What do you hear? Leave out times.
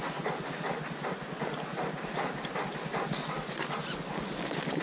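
Footsteps crunching through snow and dry grass, a run of uneven crunches.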